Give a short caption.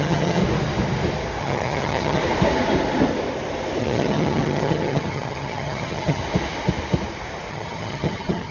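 Class 37 diesel-electric locomotive 37884 and its English Electric V12 engine working hard under power ('thrash') as it approaches and passes at speed, hauling two unpowered Class 321 electric units. A high whistle rises over the engine note as it nears.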